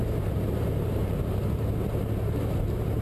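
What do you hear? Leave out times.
Semi truck cruising at highway speed, heard from inside the cab: a steady low diesel engine hum with road and tyre noise over it.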